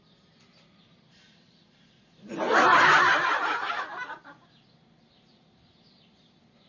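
A burst of laughter, a snickering giggle, starting about two seconds in and lasting about two seconds, over faint background noise.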